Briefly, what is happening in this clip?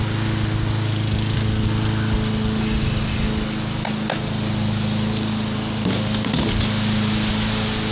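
A two-stroke chainsaw runs with a steady low hum.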